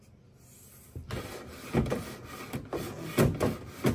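A cable being pushed along between a car's headliner and the roof, rubbing and scraping against the trim in a series of strokes. It starts about a second in, with the loudest scrapes near the middle and again shortly before the end.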